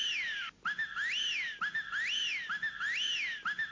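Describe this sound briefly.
A person whistling a repeated figure.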